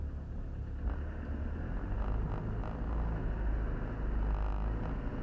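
Land Rover Defender crawling slowly over slickrock, its engine a steady low rumble heard from inside the cab. A short higher-pitched sound comes in near the end.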